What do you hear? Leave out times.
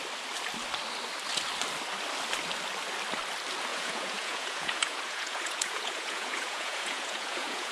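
Shallow stream running over stones and riffles, a steady rushing of water.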